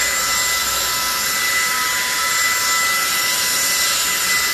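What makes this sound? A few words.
vacuum cleaner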